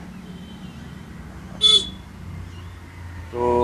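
A single short horn toot about two seconds in, over a low steady background hum; a woman's voice starts just before the end.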